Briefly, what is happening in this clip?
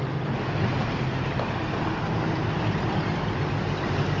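Engines of a convoy of military trucks driving on a desert dirt track, a steady continuous drone.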